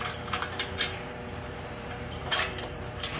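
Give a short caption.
Irregular metal clanks and clicks of steel hitch parts, pins and latch being handled by hand while a snow blade is latched onto a compact tractor's front mount, with the engine off. About half a dozen sharp knocks.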